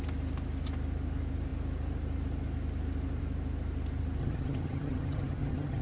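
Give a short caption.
BMW 520d's 2.0-litre N47 four-cylinder diesel idling steadily, heard from inside the cabin as a low, even drone.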